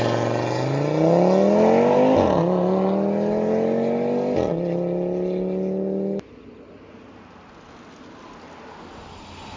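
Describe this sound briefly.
Audi A3 clubsport quattro concept's turbocharged five-cylinder engine accelerating hard through the gears, its pitch climbing steadily and dropping back at each upshift.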